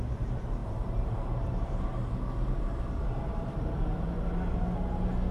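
Steady low rumble inside a moving cable car gondola cabin as it rides along its rope, with a steady low drone joining about three and a half seconds in and fading about two seconds later.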